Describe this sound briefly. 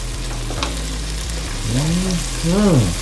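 Chopped onions, bell pepper, celery and garlic sizzling in bacon fat in a stainless steel pot while being stirred with a spoon.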